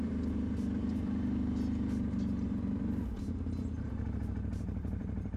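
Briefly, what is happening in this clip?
CFMoto 1000 ATV engine running under throttle.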